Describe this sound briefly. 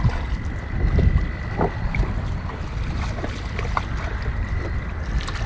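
Wind buffeting the microphone.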